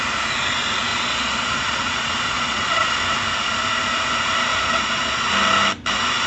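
Steady hiss and static from the Legenda P-305T radio-cassette recorder's speaker with its VHF radio tuned between stations, the sign of poor reception inside a shielded building. The noise cuts out for an instant about five and a half seconds in.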